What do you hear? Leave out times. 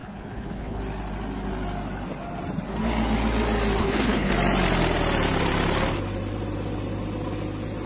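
Diesel engines of a JCB 3DX backhoe loader and a Mahindra tractor running steadily under work, growing gradually louder.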